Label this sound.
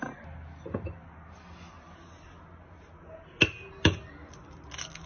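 egg cracking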